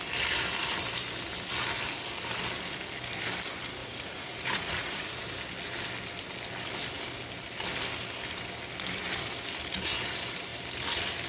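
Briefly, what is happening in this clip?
Plastic slotted spoon stirring and scraping saucy chicken bowtie pasta in a hot stainless steel skillet, over a soft sizzle from the pan.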